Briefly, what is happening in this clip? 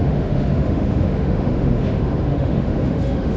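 Steady low rumble of a JR East E231 series 800 commuter train running, heard from inside the carriage, with a few faint clicks.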